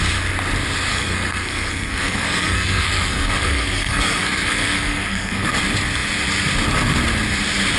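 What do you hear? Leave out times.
A Stabicraft aluminium boat running under outboard power through rough surf: a steady engine drone under rushing water, spray and wind buffeting the microphone.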